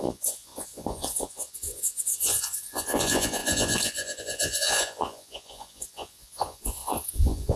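Knife and fork scraping and clinking on a ceramic plate while cutting through a sausage. The scraping is steadiest in the middle, where the knife briefly squeaks against the plate.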